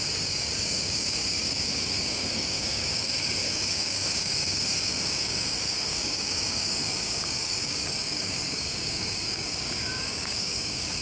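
Chorus of cicadas: a steady, high-pitched buzz that holds unbroken throughout.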